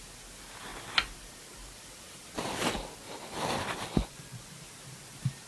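Objects being handled: a light clink about half a second in, two short bursts of rustling near the middle, then two soft thumps.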